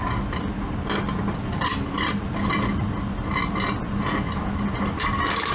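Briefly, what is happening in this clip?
Plexiglass printer bed and its corner bolts being handled and set onto the bed springs: scattered light clicks and taps.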